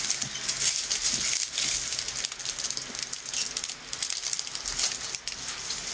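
Small plastic bags of diamond-painting drills being handled: a continuous crinkling of plastic with many small rattling clicks.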